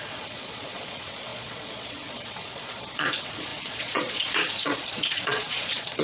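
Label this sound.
frying onion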